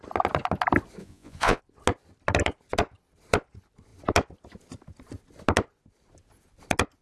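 Wooden mallet striking a bench chisel, chopping out the waste between finger joints in a spruce board: a dozen or so sharp wooden knocks at an uneven pace, about one every half second to a second.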